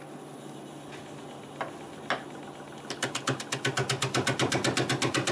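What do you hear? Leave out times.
Laguna Revo 1836 wood lathe humming as it spins an out-of-round black locust bowl blank, with a few scattered clicks.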